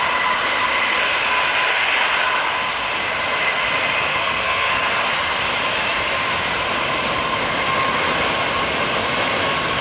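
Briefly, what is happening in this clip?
Airbus A380's four jet engines at takeoff power during the takeoff roll: a steady jet roar with a thin whine that edges slightly up in pitch. It grows hissier as the airliner passes.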